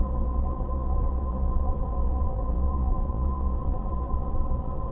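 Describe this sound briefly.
Car cruising at steady speed, heard from inside the cabin: a constant low rumble of road and tyre noise with a steady hum of engine and drivetrain over it.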